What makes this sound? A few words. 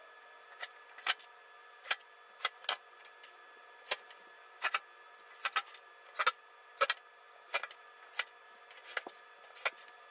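speaker parts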